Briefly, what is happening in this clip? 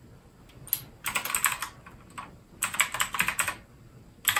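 Typing on a Leobog K21 mechanical keyboard with clicky blue switches.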